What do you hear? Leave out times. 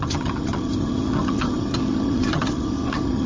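A small engine runs steadily with a low hum. Several sharp knocks and clatters sound at irregular moments on the boat deck as a fishing gig pole is handled.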